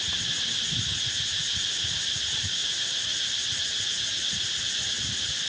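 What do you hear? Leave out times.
Steady insect chorus, a faint constant high-pitched drone that holds level throughout.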